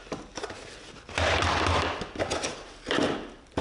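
Handling noise as a new shock absorber is freed from its plastic wrapping: small clicks, then two loud rustling, scraping bursts, the first and longer about one and a half seconds in, the second near the end.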